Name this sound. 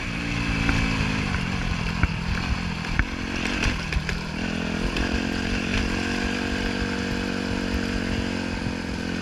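dirt bike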